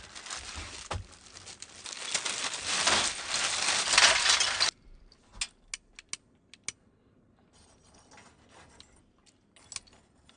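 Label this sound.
plastic bag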